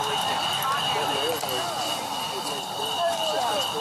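Horses walking on arena dirt, their hoofbeats a soft clip-clop, under indistinct talking from people nearby. A steady high-pitched tone runs underneath.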